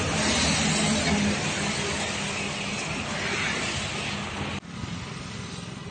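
A motor vehicle's engine running close by, with a steady low hum under loud, dense road and wind noise. About four and a half seconds in, it cuts off abruptly to a quieter roadside background.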